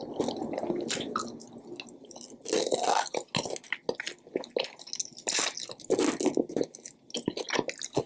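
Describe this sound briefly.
Close-miked chewing and biting of a fried chicken wing: wet mouth sounds and lip smacks with sharp crunches at irregular intervals.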